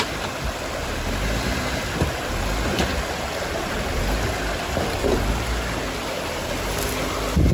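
Off-road SUV engine running low and steady as the vehicle crawls over rough ground, under a steady hiss. There is a short loud knock near the end.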